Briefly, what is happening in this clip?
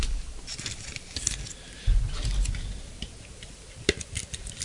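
A trading card being handled and slid into a rigid clear plastic card holder: scattered plastic clicks and rustles, with a few low handling thumps.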